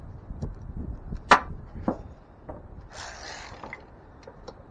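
Hand tools working on the alternator mounting bolt in the engine bay: dull knocks, a sharp click about one and a half seconds in and a lighter one just after, then a short scraping rustle and a few faint ticks as the bolt is tightened.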